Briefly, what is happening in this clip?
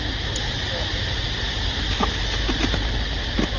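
Outdoor ambience: a steady high drone of insects over a low rumble.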